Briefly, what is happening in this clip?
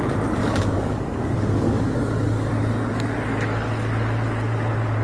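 A steady low motor hum over a dull rumbling noise.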